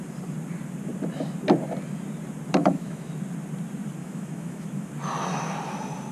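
Hard knocks of gear or hands against a plastic fishing kayak: two sharp knocks about a second apart, the second a quick double, over a steady low rumble, then a brief rustle of handling near the end.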